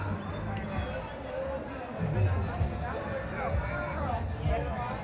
neoscenes: in front of Matts Saloon
1 July, 21:58